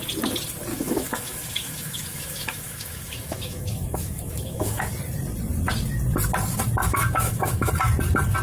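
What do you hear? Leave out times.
Stovetop cooking.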